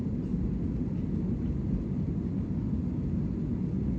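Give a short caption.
Airbus A320 jet engines at takeoff power heard from inside the passenger cabin during the takeoff run: a loud, steady low rumble of engine and runway noise.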